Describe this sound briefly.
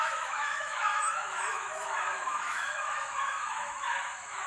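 A pack of young beagles in full cry on a rabbit's trail, many voices baying over one another.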